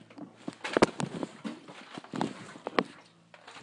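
Knocks and clunks as an old Suzuki DR125 dirt bike with stiff, seized wheels is shoved and dragged. The sharpest knock comes about a second in and another near three seconds.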